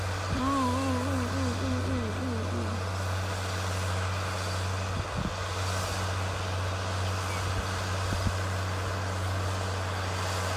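Distant tractor engine running steadily as it ploughs the field. About half a second in, a wavering tone wobbles up and down for about two seconds, and a short falling tone comes near the end.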